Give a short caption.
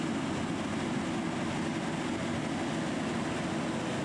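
Heavy truck engine working hard under load on a steep climb.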